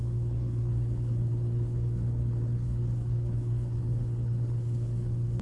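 Rotax 582 two-stroke engine of a Chinook Plus 2 ultralight running steadily at low power while the plane taxis on skis. It holds one even pitch, and a sharp click near the end cuts it off.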